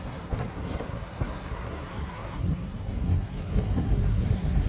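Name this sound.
wind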